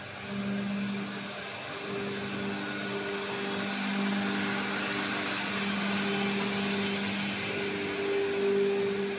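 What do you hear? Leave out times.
Steady hum of factory machinery: electric drive motors running.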